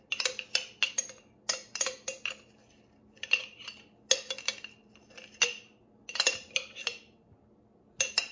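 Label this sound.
spatula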